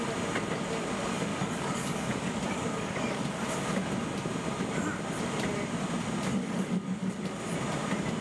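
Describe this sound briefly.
New York City Subway A train running along the track, heard from inside the front car: a steady rumble of wheels on rail with rapid clicks over the rail joints.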